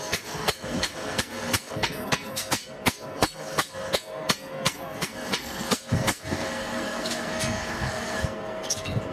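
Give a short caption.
A hammer forging a red-hot leaf-spring steel knife blade on an anvil.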